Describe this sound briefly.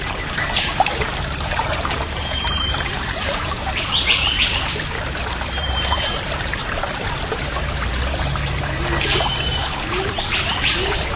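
Forest ambience: a steady hiss like running water.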